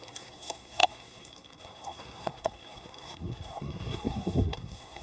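Small knife slicing a raw potato on a wooden chopping board, with sharp knocks as the blade meets the board, the loudest about a second in. In the second half there is a low, gusty rumble of strong wind on the microphone.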